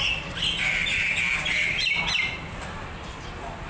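Birds calling, a run of short chirps and squawks with two sharp downward-sliding calls, the loudest, about two seconds in.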